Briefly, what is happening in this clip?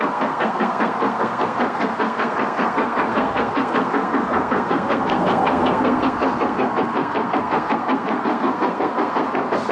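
Steam locomotive working hard at the head of a passenger train, its exhaust beating in a rapid, steady rhythm that grows slightly louder as it approaches.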